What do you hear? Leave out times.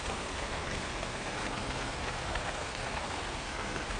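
Steady rain falling: an even hiss with scattered soft drop taps.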